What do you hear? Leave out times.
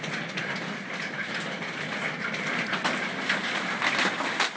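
Hailstones pelting a roof: a dense, continuous clatter of countless small impacts.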